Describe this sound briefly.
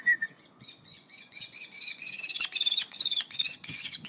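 Kestrel calling.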